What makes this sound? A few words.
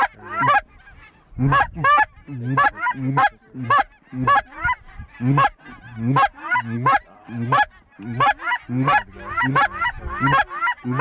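goose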